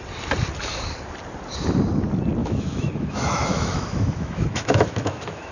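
Wind rumbling on the microphone on a kayak on the river, louder from about one and a half seconds in, with a few sharp knocks near the end.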